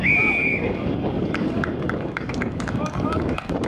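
A single short blast of a referee's whistle just after the start. It is followed by scattered voices of players and onlookers and a run of sharp clicks.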